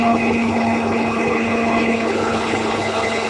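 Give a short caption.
A few light clicks and taps.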